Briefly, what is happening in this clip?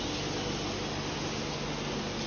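Foam tape coating machine running.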